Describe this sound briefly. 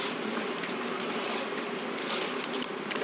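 Steady low buzzing of flying insects.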